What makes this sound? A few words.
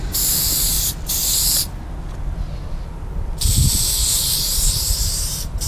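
spray paint can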